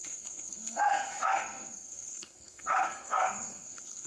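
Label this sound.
dog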